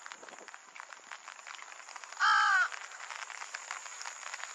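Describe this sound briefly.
Steady rain pattering.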